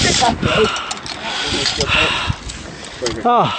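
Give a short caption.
Scattered people's voices.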